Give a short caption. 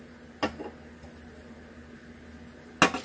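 Rapid, rhythmic puffs of air from a hand-squeezed rubber bulb air blower (Tim Holtz blowing tool) being pumped to push wet alcohol ink across the paper. The puffs come in two runs.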